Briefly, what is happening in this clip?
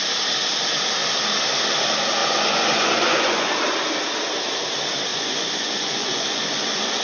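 Steady high-pitched drone of insects calling in chorus.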